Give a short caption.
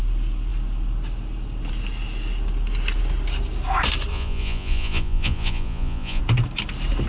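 Vehicle cabin sounds: clicks, knocks and key jangling.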